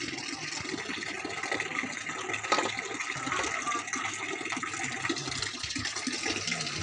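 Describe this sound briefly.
Water running steadily from a tap into a bucket, with small splashes and knocks as a dog is washed by hand.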